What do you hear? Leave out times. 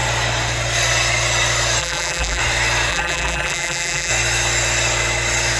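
Milking machine running: a steady low hum from the vacuum system with a loud hiss of air being drawn into the teat cups as they are put on a cow's teats.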